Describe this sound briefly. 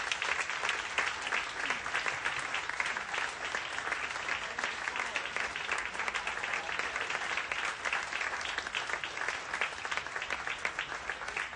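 Audience applauding, many people clapping at once; it starts suddenly.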